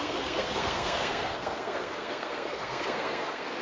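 Wind-driven waves on a reservoir lapping and breaking against the shore in a steady wash, with wind rumbling on the microphone during the first couple of seconds.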